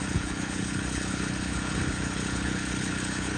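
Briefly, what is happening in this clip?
Steady hum of an idling engine, a constant drone under general city street noise.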